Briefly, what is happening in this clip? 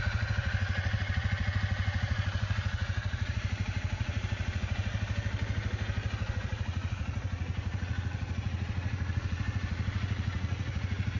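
2021 KYMCO MXU 450i LE Prime ATV's single-cylinder engine idling steadily.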